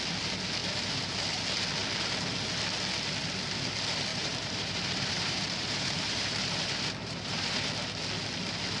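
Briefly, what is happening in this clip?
Heavy rain hissing steadily on a vehicle's windshield and body, heard from inside while driving, over a low steady hum.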